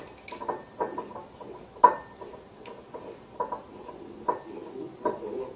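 A wine cork being eased out of the bottle neck with a winged corkscrew: a string of irregular short squeaks and ticks as the cork is wiggled against the glass, with a sharp click near the end as it comes free.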